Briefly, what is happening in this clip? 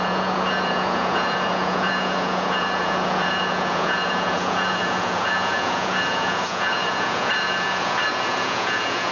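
A Metrolink train led by an EMD F59PH diesel locomotive pulling bilevel coaches past at close range, the locomotive's diesel running with a steady drone.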